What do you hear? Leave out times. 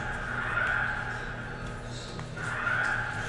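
An alarm sounding faintly, a harsh high tone that comes and goes.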